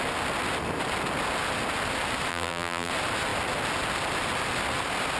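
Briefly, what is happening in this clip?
Steady, loud rush of airflow over a GoPro camera mounted on a Hobbyking Bixler RC plane in flight.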